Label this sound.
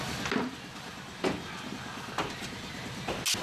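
footsteps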